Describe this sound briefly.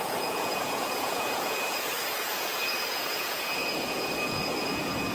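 Loud, steady din of a cruise ship's engine room: the diesel generator engines and auxiliary machinery are running, with a constant high whine over the rumble.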